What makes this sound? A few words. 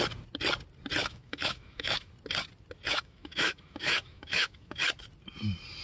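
knife scraping wood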